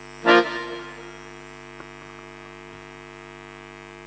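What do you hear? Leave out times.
Steady electrical hum through the stage sound system.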